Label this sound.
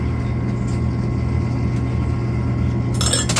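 coins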